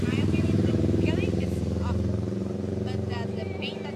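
A motor vehicle's engine running low and steady on the street close by, swelling and then slowly fading as it passes.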